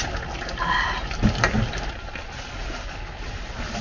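A metal ladle clinks against a stainless steel pan of stew with a brief ring about a second in, then knocks softly a couple of times. A steady low hum runs underneath.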